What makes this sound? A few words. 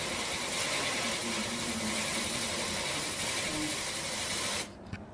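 firework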